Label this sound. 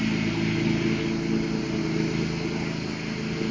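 riding mower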